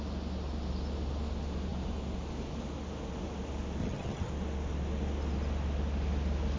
Saint-Pierre-d'Autils, France - Boat
A boat is passing by on the Seine river, going to Rouen. It's the Orca boat, a double boat transporting sand.
22 September